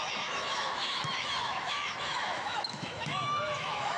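Basketball game sound on a hardwood court: many short, high sneaker squeaks as players move, with a few sharp knocks of the ball and bodies, and voices calling out.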